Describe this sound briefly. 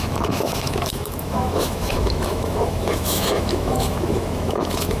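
Close-miked chewing and biting of soft cream sponge cake eaten from a spoon: many small mouth clicks.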